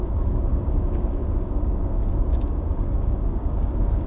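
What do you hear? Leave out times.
Steady low rumble of a car driving at highway speed, heard from inside the cabin: road and engine noise.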